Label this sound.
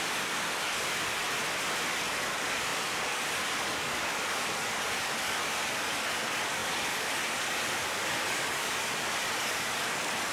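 firecrackers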